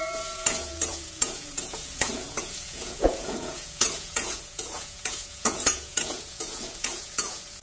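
Metal spatula stirring and scraping chopped onions frying in oil in a steel kadai: repeated clicks and scrapes of metal on metal over a steady sizzle. The steel pan rings briefly near the start.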